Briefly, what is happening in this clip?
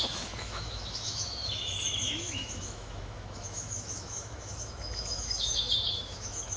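Wild birds chirping and singing in short repeated phrases, over a steady low background hum.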